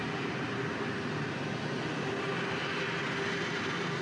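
Jet engines of a twin-engine Airbus A330 airliner running as it rolls along the runway: a loud, steady whooshing noise with a steady hum underneath.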